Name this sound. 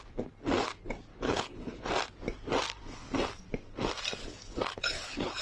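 chewing food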